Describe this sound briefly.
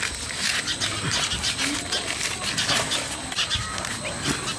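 Close, irregular crinkling and rustling of leaves as a fresh green leaf is folded and pressed into a small packet, with dry leaves shifting underneath. Faint low calls come in the background now and then.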